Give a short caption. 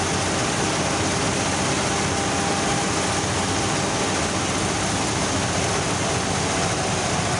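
Władimirec T-25 tractor's two-cylinder air-cooled diesel engine running steadily under working load, heard from the driver's seat, while it drives a reaper cutting wheat.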